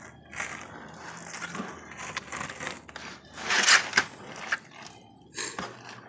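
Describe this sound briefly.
Knife cutting and scraping through a large sturgeon's flesh along the backbone: irregular crunching and scraping strokes.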